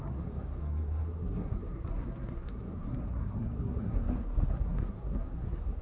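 Vehicle driving along a dirt bush track, heard from inside the cab: a steady low engine drone mixed with tyre and road rumble, its pitch shifting slightly as the speed changes.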